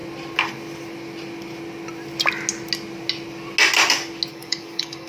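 Cooking oil poured into a hot, dry aluminium pressure cooker: scattered small ticks and drips, with one louder splash of oil on the hot metal about four seconds in. A steady low hum runs underneath.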